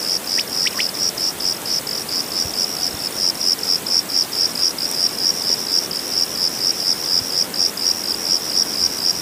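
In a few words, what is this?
chirping call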